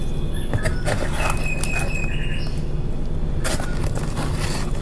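Light knocks and rustling as a potted echeveria is handled and set down in a cardboard tray, over a steady low hum. A brief high chirp about two seconds in.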